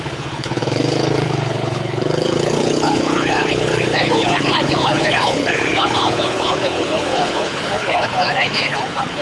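Street traffic: motorbike engines running, one swelling past about half a second in, with quiet chatter of voices nearby.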